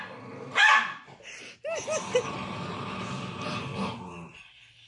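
Small dog barking sharply twice, then growling for a couple of seconds with a few short whiny yips at the start of the growl, while squaring off with a bigger dog in play.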